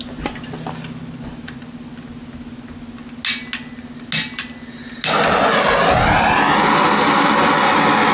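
Handheld gas torch: its igniter clicks about four times, then at about five seconds the torch lights and burns with a loud, steady hiss.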